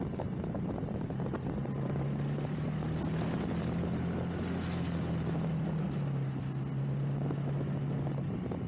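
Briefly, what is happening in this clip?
A vehicle engine running with wind noise on the microphone.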